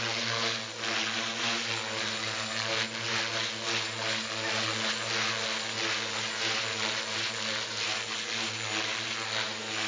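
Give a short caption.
JR Forza 450 electric RC helicopter in flight: the steady whine of its motor and rotor blades, swelling and dipping in loudness as it manoeuvres.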